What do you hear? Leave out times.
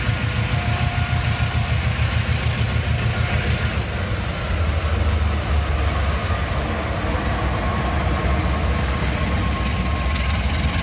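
GE CC 206 diesel-electric locomotive running with a deep steady rumble as it shunts a train of stainless-steel carriages.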